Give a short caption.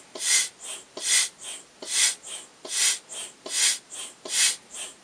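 Foot-operated air pump pumping air through its hose into a vinyl beach ball.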